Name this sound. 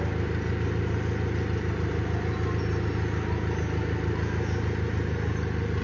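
car engine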